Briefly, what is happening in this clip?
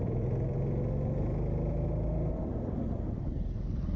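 Go-kart engine running hard under the seat, its pitch rising steadily as the kart accelerates.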